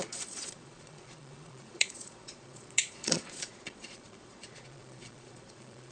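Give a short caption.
Wires, a small screwdriver and a plastic screw terminal block being handled as the wires are fitted into a relay module: faint scattered clicks and rustles.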